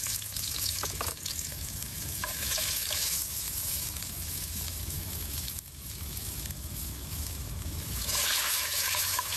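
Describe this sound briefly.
Hot oil sizzling in a wok over an open fire.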